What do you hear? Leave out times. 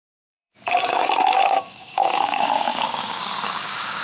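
B Fizz, a fizzy malt-flavoured fruit drink, poured from its bottle into a small clear cup.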